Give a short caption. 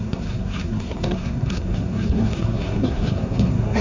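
Fingers mixing rice with dal and aloo posto on a metal plate: soft wet squishing with light scattered clicks.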